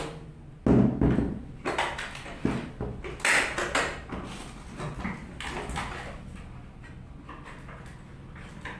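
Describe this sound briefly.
Plastic knocks, clicks and rattles as a Krisbow canister vacuum cleaner's red plastic body is handled and turned on its cardboard box.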